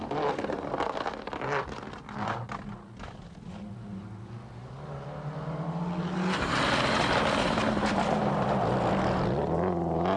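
Subaru Impreza rally car's turbocharged flat-four engine driven hard on a gravel stage, its revs climbing and then rising and falling through gear changes. About halfway through, a loud rush of tyres and thrown gravel joins it as the car passes close.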